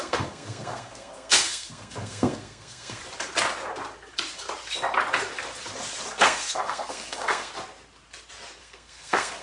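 Irregular handling noises, scattered knocks, clicks and short rustles, as sheets of paper are fetched and handled.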